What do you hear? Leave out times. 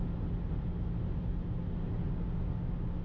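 A 2006 Renault Grand Espace's 2.0-litre turbocharged inline-four petrol engine drones steadily as the car drives at a constant speed, over tyre and wind noise.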